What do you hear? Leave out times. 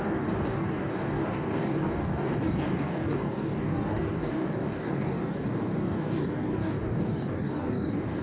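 Tram running along the line, heard from inside the car: a steady, loud rolling rumble of wheels on rails.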